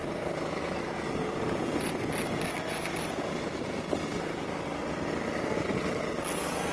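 Boat engine running steadily, with one sharp click about halfway through.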